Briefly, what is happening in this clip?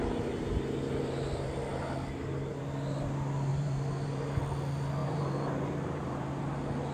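Small two-bladed helicopter flying overhead: a steady engine and rotor drone that swells and fades a little as it moves across the sky.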